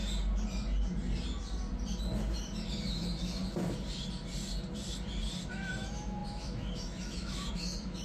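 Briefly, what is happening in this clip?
Kittens squeaking and mewing in many short, thin, high cries, with a few longer gliding mews, over a steady low hum.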